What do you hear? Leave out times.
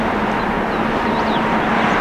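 Jet airliner engines running at a distance: a steady rumbling hum with a held whining tone.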